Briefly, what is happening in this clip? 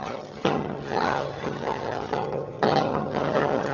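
A long ribbed metal roofing sheet rattling and scraping as it is pushed up onto the roof.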